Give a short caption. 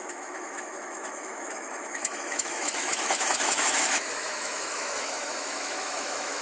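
A 24 hp diesel engine on a homemade vehicle running with a rapid, steady clatter.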